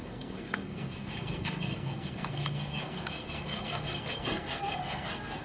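Handsaw cutting wood, a quick, even run of rasping strokes, several a second, starting about half a second in. It is carpentry work on a wooden floor under construction.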